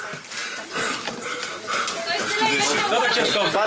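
Voices only: low chatter among onlookers, then a man's voice calling out louder in the second half.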